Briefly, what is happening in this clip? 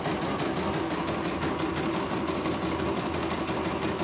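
CNY computerised embroidery machine stitching, its needle bar.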